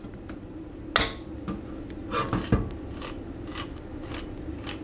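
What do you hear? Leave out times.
A handheld crank can opener clamps onto the rim of a can with a sharp click.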